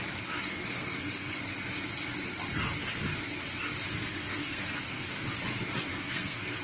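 Night insects, crickets among them, trilling steadily in one high unbroken note over a steady low background noise, with a few faint light knocks of tableware.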